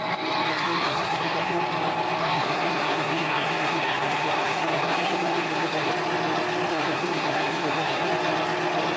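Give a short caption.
Mini lathe spinning up and running at a steady speed, its motor and drive giving an even hum with a few steady tones. A hand file is held against the spinning 6061 aluminium pulley to round its corners.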